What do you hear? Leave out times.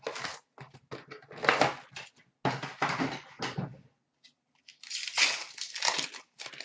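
A cardboard hobby box of 2016-17 Upper Deck SP Authentic hockey cards is torn open and its foil packs are pulled out by hand. The tearing, crinkling and rustling come in irregular bursts with short pauses.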